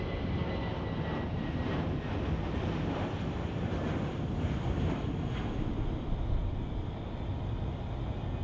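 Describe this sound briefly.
Jet engines of an Avianca Airbus A320-family airliner climbing out after takeoff, with a whine slowly falling in pitch.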